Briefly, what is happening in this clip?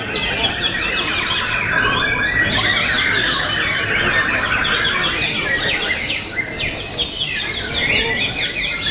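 White-rumped shamas singing without pause.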